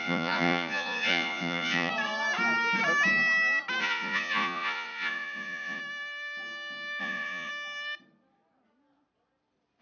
Unnamed Road, Dali Shi, Dali Baizuzizhizhou, Yunnan Sheng, China - xizhouzhen
it is the village gods birthday today. people go for blessing and celebration.
云南省, 中国